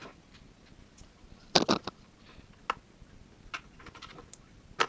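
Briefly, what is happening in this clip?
Small tools clicking, tapping and scraping against a small circuit board as a push-button switch is desoldered and pried loose with a soldering iron tip and a utility-knife blade.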